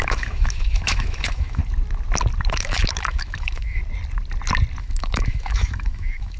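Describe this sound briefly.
Water splashing and sloshing close around a harness-mounted GoPro as a Dutch Shepherd swims through lake water, with a dense, irregular run of splashes from the dog's paddling over a steady low rumble of water.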